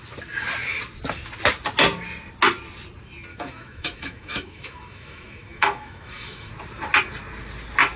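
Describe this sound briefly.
Irregular sharp metallic clicks and taps as a washer and nut are fitted by hand onto the lower mounting stud of a motorcycle rear shock absorber.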